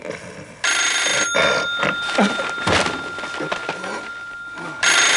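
Telephone bell ringing twice, a short ring about half a second in and another near the end, about four seconds apart.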